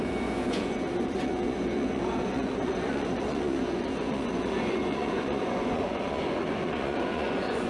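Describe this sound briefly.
Interior of a UTDC H6 subway car running along the track: a steady hum from the running gear over the rumble of the wheels.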